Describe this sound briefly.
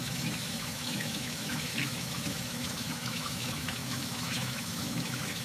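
Kitchen faucet running into a stainless steel sink while hands are washed under the stream.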